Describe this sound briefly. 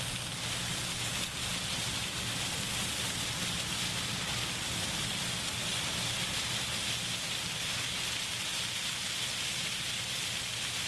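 Fountain jets spraying and splashing into their basin: a steady, unbroken hiss of falling water.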